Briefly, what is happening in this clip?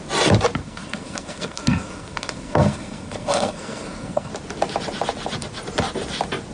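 Fingers rubbing shoe cream into the leather of a black cap-toe oxford, a faint dry rubbing, with a few knocks as the shoe is handled.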